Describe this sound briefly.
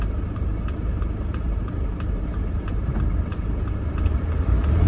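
Bus engine idling with a low, steady rumble while the bus stands still.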